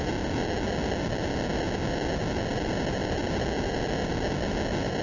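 Loud, harsh static-like noise, steady and even, from an audio editing effect laid over a logo.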